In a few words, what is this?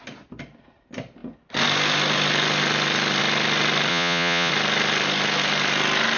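impact driver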